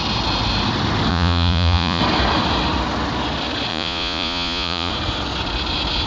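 Wind buffeting the microphone outdoors under a building storm: a steady rushing noise with an uneven low rumble that swells about a second in.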